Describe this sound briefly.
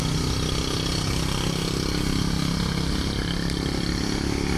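A motor vehicle's engine running and passing by.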